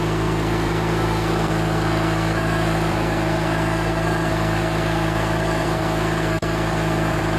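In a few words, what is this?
lawn tractor engine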